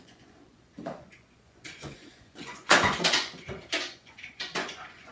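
Cables being pulled out of the back of a desktop computer tower: a series of clicks, scrapes and rattles of plugs and cords, the loudest about three seconds in.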